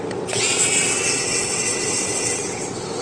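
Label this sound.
electric screwdriver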